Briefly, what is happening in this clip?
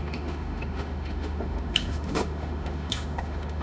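Close-miked chewing and biting of soft, fatty braised pork: wet mouth smacks and short clicks that come and go unevenly.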